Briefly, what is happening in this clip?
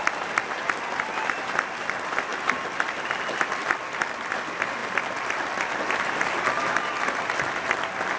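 Large audience applauding in a steady ovation.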